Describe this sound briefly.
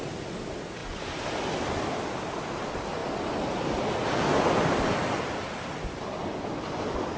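Ocean surf breaking on a sandy beach.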